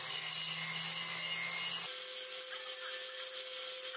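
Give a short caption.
Flex-shaft rotary tool running with a fine bur, cutting the seats for the stones' girdles into a silver channel setting.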